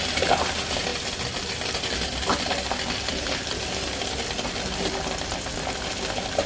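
Sugar syrup boiling in a stainless steel pot, a faint steady bubbling, with a few soft plops and knocks as chhena balls are dropped in; the loudest comes near the end.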